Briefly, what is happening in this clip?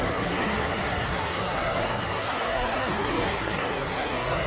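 Water trickling and dripping inside a small flooded mine adit.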